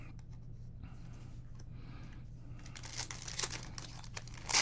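Soft handling rustles, then from about three seconds in the crinkle and tear of a trading-card pack wrapper being ripped open by hand, loudest near the end.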